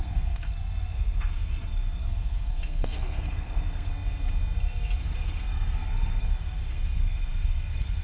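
Steady low rumble with a faint high whine, under a few light clicks and rustles of hands handling strawberries in a plastic basket.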